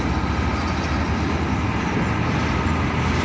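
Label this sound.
truck engine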